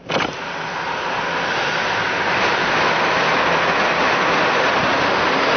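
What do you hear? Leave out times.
Road and traffic noise heard from inside a moving car, with a Unimog truck running close alongside.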